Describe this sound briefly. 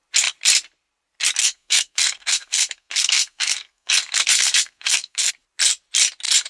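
A deer rattling call being clacked and ground together in irregular runs of sharp clacks with short pauses, imitating two bucks fighting during the rut to draw in deer.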